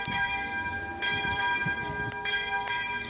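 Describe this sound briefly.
Level-crossing warning bell ringing on and on, its strikes repeating steadily, warning of an approaching metro train. A low rumble rises and falls underneath.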